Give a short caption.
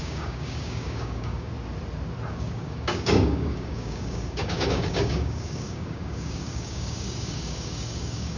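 Hankyu train car's sliding double doors opening at a station stop.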